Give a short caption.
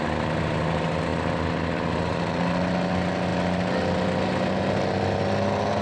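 Dodge Ram pickup's Cummins inline-six diesel pulling a weight-transfer sled under full load.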